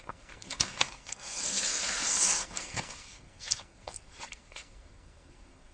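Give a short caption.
A cardboard appliance box bound with plastic straps being handled, with scattered clicks and knocks.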